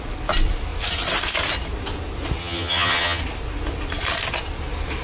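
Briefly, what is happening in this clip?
A table knife scraping a green spread across a slice of dry toast, in three short scratchy strokes.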